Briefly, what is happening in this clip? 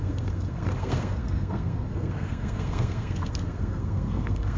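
Wind on the microphone and water moving against a fishing boat's hull, over a steady low hum, with a few brief knocks or splashes.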